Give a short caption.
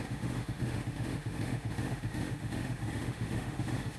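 Car engine running steadily with a fast, pulsing exhaust note.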